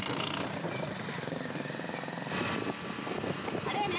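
Hero Splendor motorcycle's single-cylinder four-stroke engine running steadily, heard from the rider's seat.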